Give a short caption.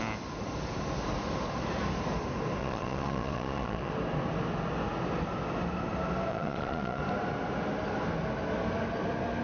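E259 series Narita Express electric train pulling away from the platform and accelerating past.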